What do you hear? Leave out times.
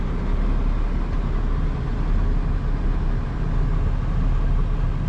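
The 2004 Mack CL733 truck's diesel engine idling steadily, heard from inside the cab.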